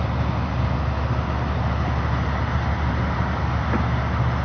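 A steady, low engine hum at an unchanging speed.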